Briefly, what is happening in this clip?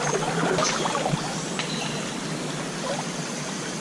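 Shallow creek water running over a riffle, a steady wash.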